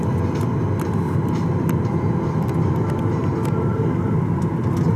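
Steady low hum and rush of a parked Boeing 737 MAX 8 cabin, with air-conditioning running at the gate while the engines are shut down.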